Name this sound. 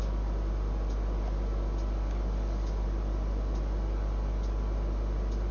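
electrical hum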